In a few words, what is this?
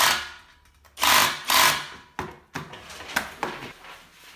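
cordless drill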